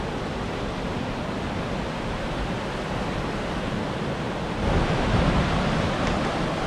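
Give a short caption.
Ocean surf washing onto a beach, with wind rumbling on the microphone.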